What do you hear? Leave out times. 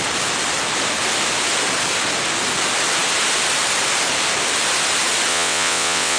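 Bura, a gale-force katabatic wind, blasting straight onto a phone's microphone: loud, steady wind noise with no letup.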